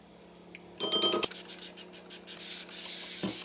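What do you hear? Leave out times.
Stainless steel kitchen sink being cleaned in short cut-together takes: tap water running into the basin and a sponge scrubbing the steel in fast rubbing strokes.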